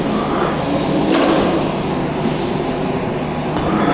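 Low, steady room noise of a lecture hall picked up by the lectern microphone, with one short sharp noise a little over a second in.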